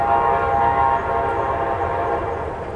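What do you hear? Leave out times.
Amtrak P42DC diesel locomotive passing at speed, sounding its five-chime air horn in long blasts. The chord drops in pitch as the locomotive goes by and cuts off sharply, leaving the rumble and clatter of the passing train, which fades.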